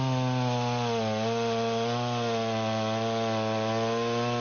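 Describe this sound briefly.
1970s Alpina 90cc two-stroke chainsaw idling.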